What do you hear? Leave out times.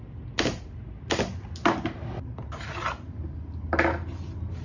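Pneumatic nail gun firing nails into a wooden drawer box.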